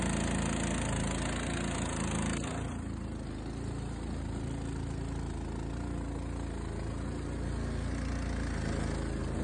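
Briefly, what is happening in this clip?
Predator 212cc clone single-cylinder four-stroke engine on a long-tail mud motor, running steadily under way and pushing the boat.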